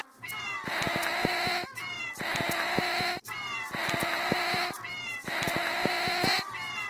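A domestic cat yowling: about five long, drawn-out meows at even spacing, each opening with a quick slide in pitch before holding a steady note.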